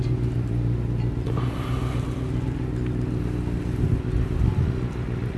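A steady low machine hum, with wind buffeting the microphone in irregular gusts from about three and a half seconds in.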